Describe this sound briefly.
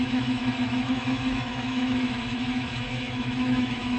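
Multirotor drone's motors and propellers buzzing steadily in flight: one constant hum with a hiss above it.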